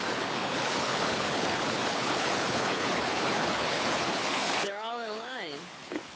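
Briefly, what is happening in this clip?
Ocean surf breaking and washing up a sandy shore: a loud, steady rush of water.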